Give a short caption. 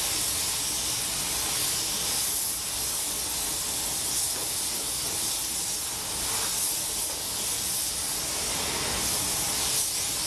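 Gravity-feed paint spray gun hissing steadily as compressed air at about 2 bar atomises primer, with small brief dips in level between passes.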